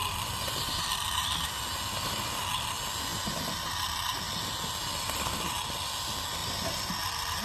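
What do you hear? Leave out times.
Radio-controlled toy bulldozer's small electric motors and gearbox whining steadily, with the tracks rattling as it crawls forward pushing loose soil with its blade.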